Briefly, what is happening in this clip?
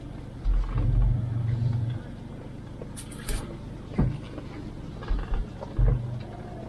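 A vehicle driving off-road over rough ground: a low engine rumble that swells in several short bursts, with scattered knocks and rattles.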